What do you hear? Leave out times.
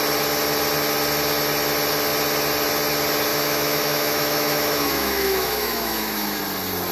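Model 198 hammer mill running with a steady hum while grinding hemp hurd through a 4 mm screen.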